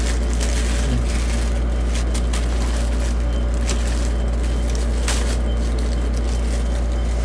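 A steady low hum, with a few brief rustles and taps of cardboard as the box flaps are handled.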